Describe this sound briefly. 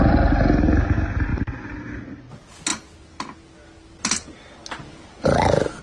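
A big cat's roar, dubbed in as a sound clip.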